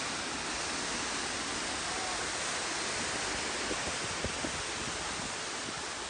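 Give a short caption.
Ocean surf breaking and churning against rock cliffs below, a steady rushing wash of white water.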